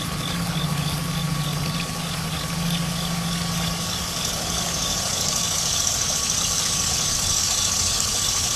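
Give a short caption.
A steady engine-like drone with a constant thin whine over it.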